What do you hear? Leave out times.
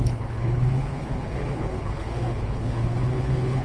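Semi truck's engine running steadily, heard from inside the cab while driving and turning, its pitch drifting gently up and down.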